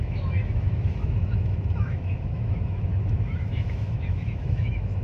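Steady low rumble of a car driving slowly, heard from inside the cabin, with faint short high chirps scattered over it.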